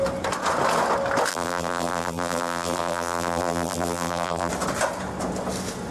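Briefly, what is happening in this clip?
Hyundai 180LC-7 excavator's demolition grapple crushing and tearing apart a timber house's roof and shingled wall, with wood cracking and splintering in a dense, continuous clatter over the excavator's steady diesel engine.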